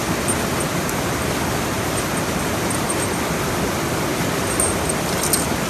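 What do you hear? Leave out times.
Steady rush of river water pouring through the gaps between the needles of a needle dam.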